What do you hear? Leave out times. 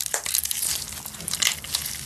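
Gloved hands breaking apart a soy-sauce marinated raw crab and squeezing its meat out of the shell, with many irregular crackles and sharp snaps of shell.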